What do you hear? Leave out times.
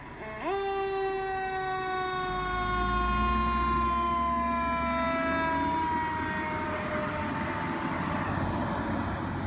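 Fire ladder truck's engine pulling away and accelerating.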